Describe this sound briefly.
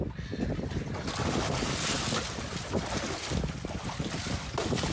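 Water rushing and splashing along the side of a moving boat, with wind buffeting the microphone.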